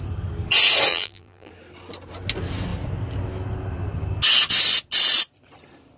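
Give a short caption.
Compressed-air blow gun giving short blasts of hiss into the head bolt holes of an engine block, blowing out trapped water. There are about seven blasts, some in quick pairs or clusters.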